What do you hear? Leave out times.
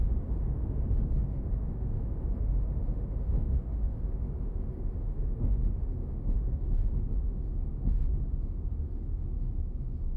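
Engine and road noise of a moving car picked up inside the cabin by a dashcam, steady and heavy in the lows, with a few faint clicks.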